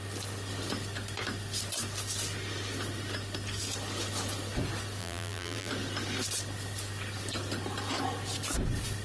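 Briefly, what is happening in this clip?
Lathe chuck turned by hand: scattered light clicks and knocks over a steady low hum.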